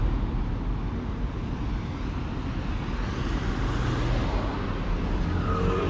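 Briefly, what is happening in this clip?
Road traffic on a wet street.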